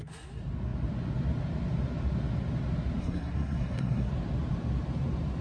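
Skid loader cab's ventilation blower switching on with a click, then running as a steady rush of air that builds over about a second.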